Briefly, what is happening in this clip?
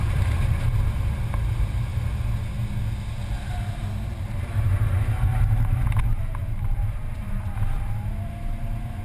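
Mercedes-Benz C280 engine running hard at track speed, heard from inside the cabin with heavy wind and road noise.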